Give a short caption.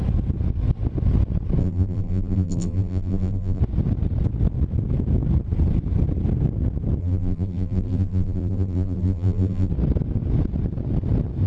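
Honda CBR250R motorcycle cruising at speed: steady wind rush over the bike-mounted microphone with the engine running underneath.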